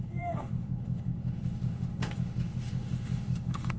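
Steady low drone of a parked car idling, heard from inside the cabin, with a single faint click about halfway through and a few more near the end.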